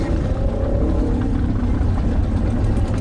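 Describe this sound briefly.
V-twin motorcycle engine running loud and low as the bike rolls past.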